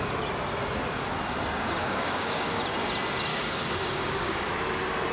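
Double-decker city bus driving past on a street, a steady rush of engine and tyre noise with general traffic.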